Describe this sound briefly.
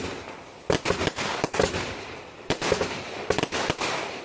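Aerial fireworks going off in rapid succession: a dense run of bangs and crackling bursts, one after another, with only brief lulls.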